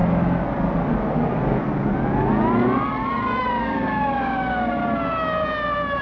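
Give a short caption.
Police motorcycle's mechanical siren wailing, its pitch winding up and falling away in long slow glides, over a low engine rumble.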